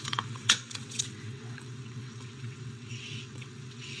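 Several light plastic clicks and knocks in the first second or so as a plastic water bottle is handled and its lid opened, then a soft sip from it near the end, over a steady low hum.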